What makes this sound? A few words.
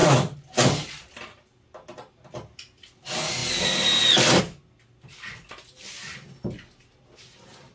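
cordless drill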